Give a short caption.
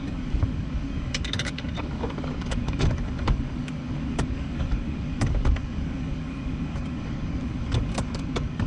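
Small clicks and knocks of metal parts and wiring being handled while an electric power steering motor is fitted to the steering column under a car's dashboard, over a steady low hum.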